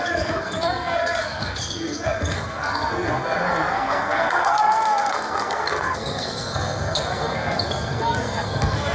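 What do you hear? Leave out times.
Live courtside sound of high school basketball in a large gym: the ball bouncing on the hardwood court, with indistinct voices of spectators and players throughout.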